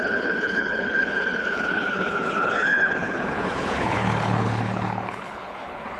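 Steam locomotive whistle sounding one long blast of about three seconds, its pitch stepping up just before it cuts off, over the steady rush of the approaching locomotive. A brief low hum follows about a second later.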